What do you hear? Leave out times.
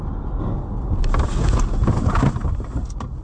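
Car cabin driving noise: a steady low engine and road rumble.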